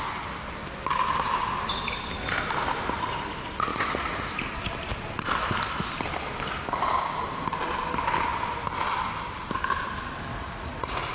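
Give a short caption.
Pickleball rally.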